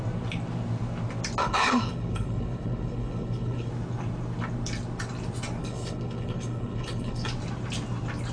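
Close-up eating sounds: a person chewing braised pork ribs, with many soft, wet mouth clicks and smacks, and one short louder noise about one and a half seconds in, over a steady low hum.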